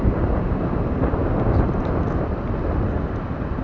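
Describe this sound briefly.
Strong wind buffeting the microphone, a steady low rumble.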